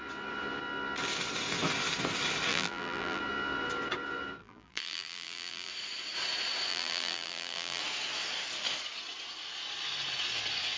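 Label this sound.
arc welding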